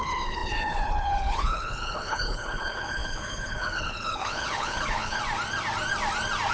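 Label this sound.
ambulance siren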